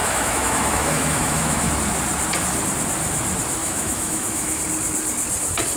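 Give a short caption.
A steady, high-pitched chorus of insects in the trees.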